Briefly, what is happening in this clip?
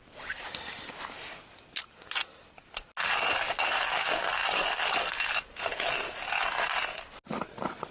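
Coffee-making gear handled at close range: a metal hand coffee grinder, jars and screw lids clicking, knocking and scraping.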